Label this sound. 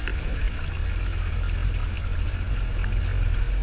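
jeep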